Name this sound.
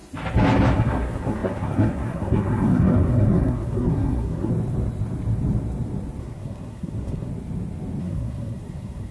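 thunder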